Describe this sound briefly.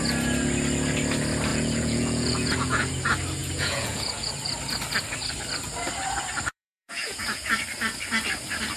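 A flock of domestic laying ducks quacking continually in many short, overlapping calls.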